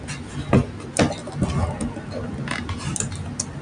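A few faint computer keyboard keystrokes, about seven single clicks at uneven intervals, as text is deleted from a terminal command.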